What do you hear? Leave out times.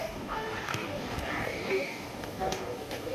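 Several children's voices chattering and calling out over one another, high-pitched and lively, with a few scattered sharp clicks.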